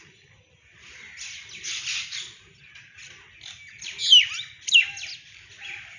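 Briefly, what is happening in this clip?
A flock of birds chirping and squawking.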